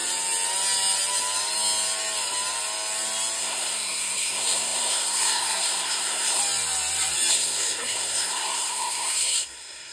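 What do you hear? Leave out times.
Angle grinder with a small cut-off blade cutting into the metal shell of a small compressor. The motor's whine dips and recovers as the blade is loaded, over a constant grinding hiss.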